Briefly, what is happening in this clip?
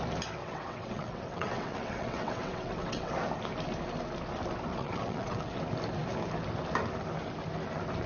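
Mutton gravy bubbling at a steady boil in a pressure cooker pot while a perforated metal ladle stirs it, with a few light clicks as the ladle touches the pot.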